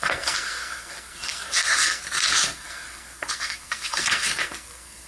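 Paper rustling and light handling noises as a folded paper instruction leaflet is taken out of the packaging and unfolded, in several short bursts.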